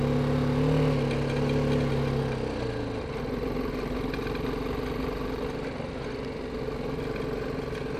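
BMW G 310 GS single-cylinder motorcycle engine running under way, pulling steadily with a slight rise in pitch, then easing off about two and a half seconds in and carrying on at a lower, steady note.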